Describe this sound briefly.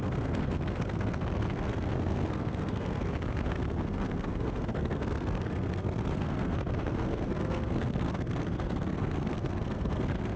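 Harley-Davidson motorcycle cruising at steady road speed: low engine rumble under heavy wind rush on the microphone, unchanging throughout.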